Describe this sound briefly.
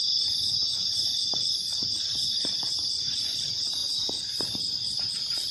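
Nighttime chorus of tropical crickets and other insects.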